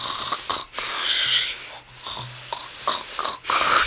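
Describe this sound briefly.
Snoring.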